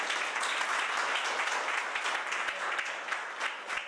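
Audience applauding: many hands clapping together, a dense even patter with a few sharper single claps standing out.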